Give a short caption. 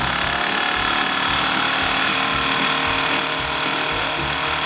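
Wilesco D20 toy steam engine running.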